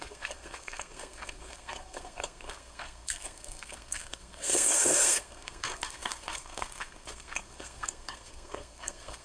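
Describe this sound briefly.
Close-miked eating of spicy yeolmu bibim noodles and pork galbi.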